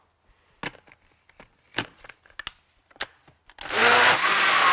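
A few light knocks and clicks as the blender jug and lid are handled, then about four seconds in a countertop blender starts and runs loud and steady, blending cheesecake batter.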